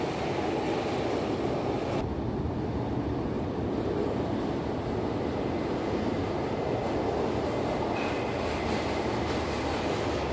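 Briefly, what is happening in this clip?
São Paulo Metro trains in an underground station. A train runs past with a loud rumble of wheels on rails and a thin high-pitched wheel squeal.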